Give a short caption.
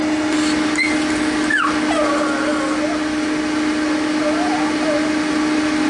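A dog whimpering in a few short, falling cries over a steady electric hum.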